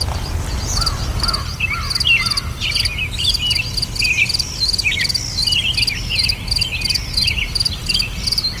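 Birds chirping and calling with many short rising and falling notes, over a steady, evenly repeating high-pitched chirp, with a low rumble underneath.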